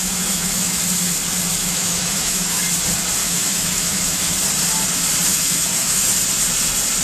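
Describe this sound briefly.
GWR 2-8-0 tank locomotive 5224 blowing off steam: a loud, steady hiss that continues without a break. Its safety valves are lifting, the sign of a boiler at full pressure.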